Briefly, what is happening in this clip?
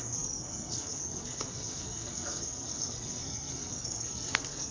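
Steady high-pitched chirping of insects.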